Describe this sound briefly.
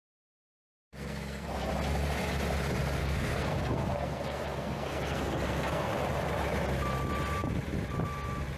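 A Bobcat skid steer's four-cylinder diesel engine running and working.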